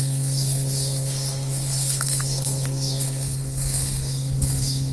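A succulent's root ball is pulled out of a plastic pot: crumbling potting soil and the pot being handled, with a few soft dull knocks about three and a half to four and a half seconds in, over a steady low hum.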